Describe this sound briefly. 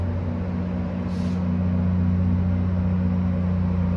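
GO Transit MP40PH-3C diesel locomotive pushing its bilevel coaches past, with a steady engine drone over wheel and rail rumble.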